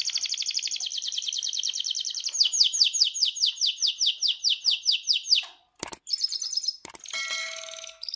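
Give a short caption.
Domestic canary singing.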